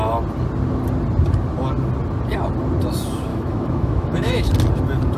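Car driving, heard from inside the cabin: a steady low engine and road rumble, with a man's voice over it at times.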